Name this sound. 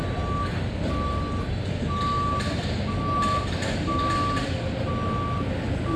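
backup alarm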